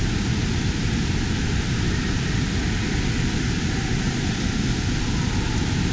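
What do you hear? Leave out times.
Steady, even roar of a large indoor waterpark hall, with faint distant voices now and then.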